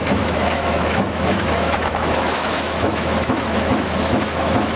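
1989 Finn-Power TP 3015 CNC turret punch press running: a steady low machine hum with a constant clatter of short irregular clicks and knocks.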